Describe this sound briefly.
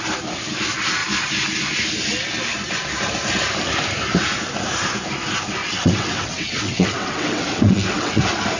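Warm shampoo water spraying from a dog-grooming bath's handheld nozzle into a dog's wet coat: a steady hiss of spray, with a few light knocks.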